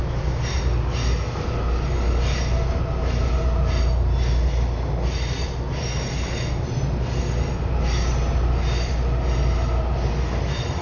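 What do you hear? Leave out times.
Electric commuter train running, heard from inside the passenger car: a steady low rumble with irregular clicks of the wheels over the rails. Thin wheel squeal comes and goes throughout.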